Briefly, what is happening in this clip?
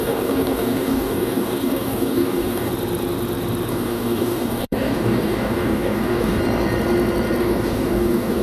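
Milling cutter on a horizontal boring mill taking a cut across a large steel block: a steady machining drone with a fast, even pulsing and a high whine held through the cut.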